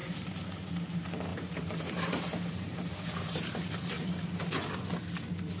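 A wooden spoon stirring thick carrot halwa in an aluminium pot, with faint irregular scraping and pattering over a steady low hum. There is one sharp click right at the start.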